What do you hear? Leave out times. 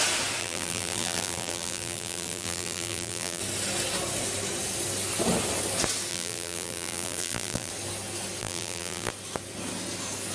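Fiber laser machine cutting thin silver sheet.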